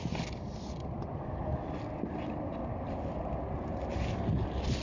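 Scraping and rustling of boxed figures and packaging being handled, over steady outdoor background noise, with one sharp click a little over one and a half seconds in.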